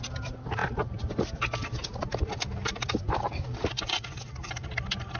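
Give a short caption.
Irregular clicks and knocks of a hand tool and metal parts being handled in a car's engine bay, over a steady low hum.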